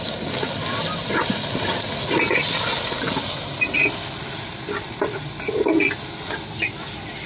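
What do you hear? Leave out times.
Onions, green chillies and ginger-garlic paste sizzling in oil and ghee in an aluminium pot, stirred with a slotted metal spoon that scrapes and knocks against the pot a few times.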